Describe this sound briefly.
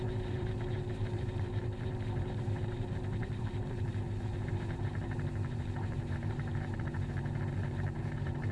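Bass boat outboard motor running at about 50 mph: a steady engine drone over the rush of water.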